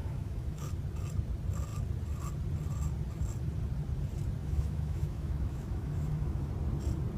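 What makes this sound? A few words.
straight razor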